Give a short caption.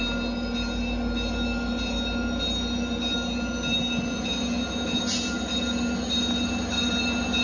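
Via Rail passenger train rolling past.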